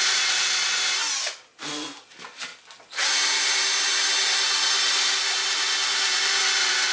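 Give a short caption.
Cordless drill running at steady speed with its bit in the pivot bore of an outboard's tiller bracket, clearing out salt buildup.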